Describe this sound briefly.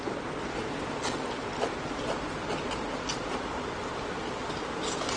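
Close eating sounds of two people eating rice and curry by hand: scattered small clicks and smacks of chewing and fingers working the rice, over a steady background hiss.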